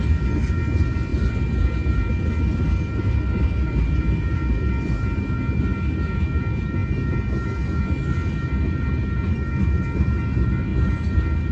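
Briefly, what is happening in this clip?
Freight train's tank cars and boxcars rolling past a grade crossing.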